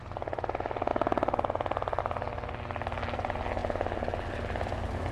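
Helicopter rotor blades chopping in a fast, steady beat over a low engine drone, swelling up over the first second.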